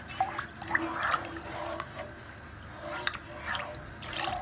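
Pot of chicken and vegetable soup bubbling at the boil, with irregular small pops and plops, while a plastic ladle stirs through the liquid.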